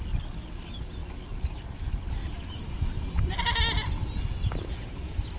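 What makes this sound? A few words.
animal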